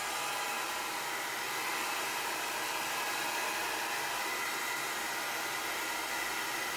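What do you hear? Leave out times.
Le Compact travel hair dryer running on its top fan speed: a steady rush of air with a constant whine.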